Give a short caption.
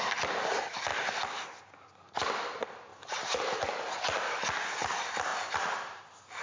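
Vinyl plank flooring being fitted: planks scraping as they are slid and worked into position, with repeated sharp taps as the locking joints are knocked together with a tapping block and hammer. The joint is stiff and slow to close.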